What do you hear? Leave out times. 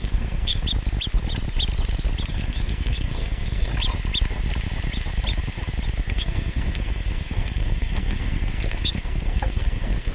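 Small songbirds chirping: many short, high chirps, often in quick runs of several, over a low steady rumble.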